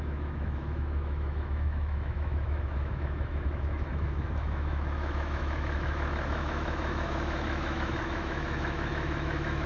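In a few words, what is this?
truck engine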